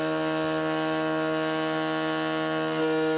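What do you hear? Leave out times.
Small CNC milling spindle motor running steadily, a hum of several even tones, while a 1 mm drill presses on a hardened-steel razor blade without cutting.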